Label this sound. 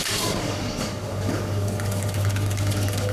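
fingers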